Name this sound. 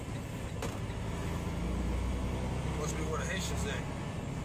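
truck engine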